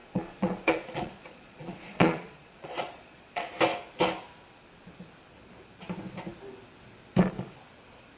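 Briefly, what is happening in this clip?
A white plastic cutting board knocking and clattering against a stainless steel sink as it is set down and pushed into place.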